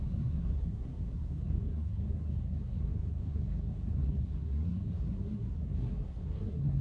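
Diesel drag car's engine idling steadily, heard from inside the cabin while it waits in the staging line.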